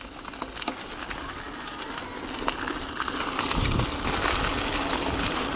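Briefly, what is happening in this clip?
Electric mountain bike with a Tongsheng TSDZ2 mid-drive motor ridden along a dirt singletrack: tyres on the trail, with the frame and chain rattling and knocking over bumps.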